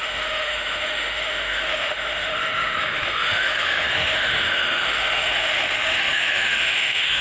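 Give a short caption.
A homemade 1/10-scale RC crawler's electric motor and gear train whirring steadily as it drives.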